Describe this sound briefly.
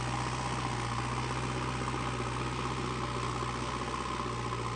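JCB 3DX backhoe loader's diesel engine running under load.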